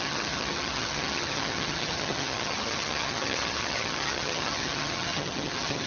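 Water rushing and splashing in the wake along the side of a moving motor boat, with wind buffeting the microphone and the boat's engine running underneath. Steady throughout, a little louder near the end.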